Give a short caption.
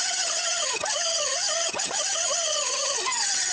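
Pneumatic cut-off tool (Harbor Freight Central Pneumatic) running with a hiss while its wheel cuts into a seized exhaust flange bolt, the pitch of its whine wavering up and down under load.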